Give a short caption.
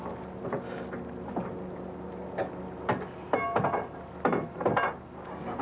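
A fishing boat's engine running steadily with a hum of several steady tones.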